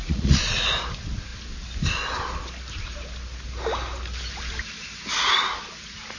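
A man's heavy breathing: four hard, noisy breaths spaced a second or so apart, over a low rumble that drops away about four and a half seconds in.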